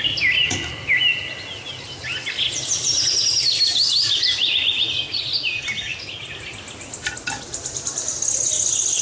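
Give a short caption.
Birds chirping and trilling.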